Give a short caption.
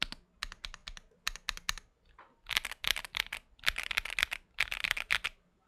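Mechanical keyboard typing: an Akko ACR Pro 75 V2 with Akko Cream Blue switches, PBT keycaps, an aluminium plate and polyfill in the case.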